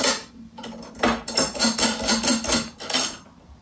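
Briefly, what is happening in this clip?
Steel hardware clinking as threaded rods and nuts are fitted to a DIY steel-and-wood proofing press: runs of quick metallic clicks.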